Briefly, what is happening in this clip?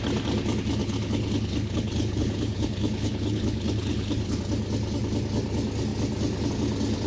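Cobra's engine idling steadily on its newly installed Holley Sniper throttle-body fuel injection, with the idle air-fuel target just leaned out to 14.75.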